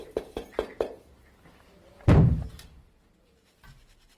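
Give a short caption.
Stainless-steel mixer-grinder jar knocked against a steel sieve and plate to shake out freshly ground masala powder.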